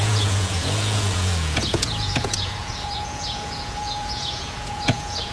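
A car engine running for about two seconds, then dying away as the sedan stops. Car doors click and slam, with the loudest slam near the end. Birds chirp throughout, and a steady high tone sounds through the middle few seconds.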